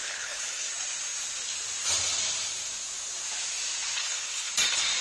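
Steady hiss of an indoor ice rink during pickup hockey, broken by a sharp knock about one and a half seconds in and a quick run of three louder knocks near the end, from pucks and sticks in play.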